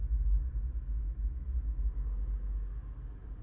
A14, Lithuania, railway bridge over highway
abandoned railway bridge over highway. omni mics and LOM geophone